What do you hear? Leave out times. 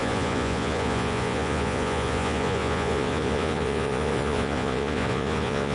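Farm tractor's diesel engine running steadily under load as it pulls a tiller through a flooded, muddy rice field.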